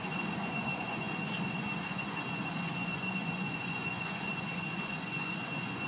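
Steady background ambience: a low, even rumble with several constant high thin tones over it, and no distinct event standing out.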